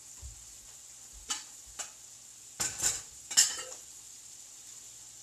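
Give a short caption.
A utensil knocking and scraping against a nonstick frying pan and a ceramic casserole dish as cooked ground beef is scraped out of the skillet into the dish. Scattered clinks and knocks come first.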